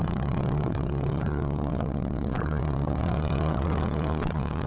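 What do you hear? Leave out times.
Kress Nautica engine of a racing banca running at steady high revs.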